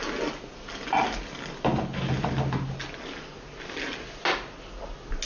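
Port being sipped from a wine glass, with short noisy mouth and sipping sounds. A sharp glassy knock comes about four and a half seconds in as the glass is set down on the wooden table, followed by a closed-mouth "mm".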